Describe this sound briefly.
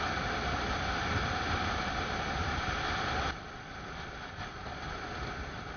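Wind buffeting and road noise from a motorcycle-mounted action camera on a Bajaj Pulsar 200NS at highway speed.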